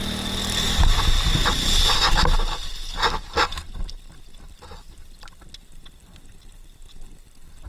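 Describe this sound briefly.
Two-wheel-drive off-road motorcycle engine running, its pitch rising and falling as the throttle changes.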